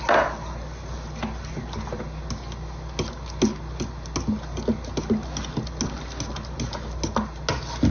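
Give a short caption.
A metal fork stirring and sloshing grated pineapple in coconut milk in a large bowl, with small clinks of the fork against the bowl.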